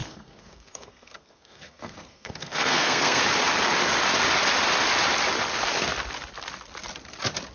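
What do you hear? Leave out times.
Sun-dried tuber slices sliding off a woven bamboo mat and pouring into a bamboo basket.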